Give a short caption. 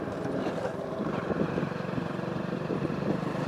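Motorcycle engine running steadily while riding, its pitch rising and falling gently with speed.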